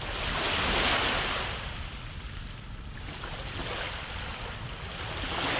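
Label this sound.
ocean waves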